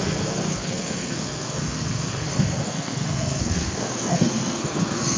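Steady background of a low engine-like rumble with a continuous high, thin insect drone above it.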